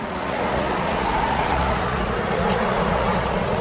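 Steady outdoor city background through an open balcony door: a continuous low rumble of distant traffic.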